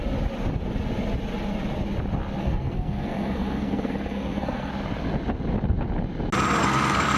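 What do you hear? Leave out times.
Single-engine turbine helicopter of the AS350/H125 Ecureuil type running at ground idle, main rotor turning, giving a steady drone with a low hum.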